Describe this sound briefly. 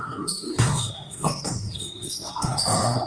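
A basketball bouncing on a hard gym court, a series of irregular thuds echoing in a large hall, mixed with short high squeaks of sneakers on the floor.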